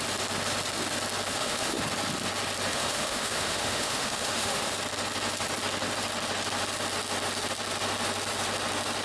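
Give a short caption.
Electric arc welding on a steel pipe sleeve.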